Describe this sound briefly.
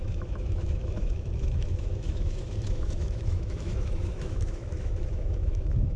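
Steady low outdoor rumble.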